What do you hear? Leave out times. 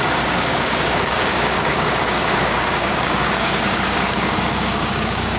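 2007 Sterling dump truck's diesel engine idling steadily with the hood up, a little louder as the microphone passes close to the engine bay.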